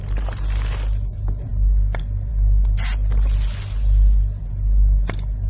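Two short squirts from a spray bottle, about three seconds apart, onto the clear plastic bag wrapped over the microphone. Each squirt is followed by a softer fading hiss and a few ticks against the plastic, making a rain-like sound.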